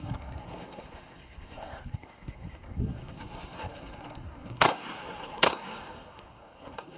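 Two pistol shots, sharp cracks a little under a second apart, about four and a half seconds in.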